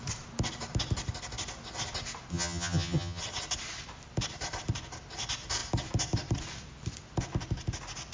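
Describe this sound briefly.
Handwriting on paper, the writing tip scratching in quick, irregular strokes.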